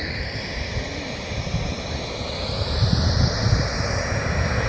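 Wren 100 model jet turbine on a radio-controlled Blanik glider as it comes in to land: a high whine that slides down in pitch, with a burst of low rumble about three seconds in.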